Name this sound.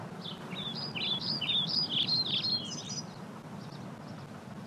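bird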